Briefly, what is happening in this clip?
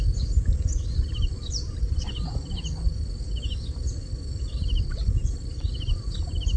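Lakeside outdoor ambience.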